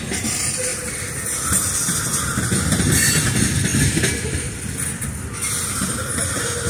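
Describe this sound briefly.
Freight train of tank cars and centerbeam flatcars rolling past on the rails: a steady, unbroken rumble of steel wheels on track.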